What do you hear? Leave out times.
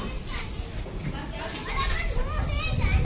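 Children's voices chattering and calling in the background, high-pitched and overlapping.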